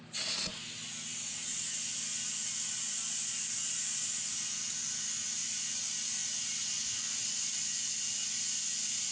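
Compressed air hissing steadily through an air chuck held on a car tire's valve stem, filling the tire, with a short loud blast as the chuck is pressed on about half a second in. A steady low hum runs underneath.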